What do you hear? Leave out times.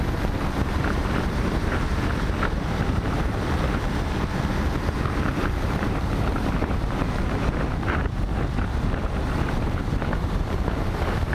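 Paramotor engine and propeller running steadily in flight, mixed with heavy wind noise buffeting the microphone.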